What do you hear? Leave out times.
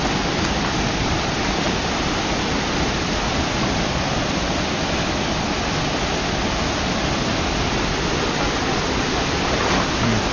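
Water rushing in a small rocky stream with a low waterfall.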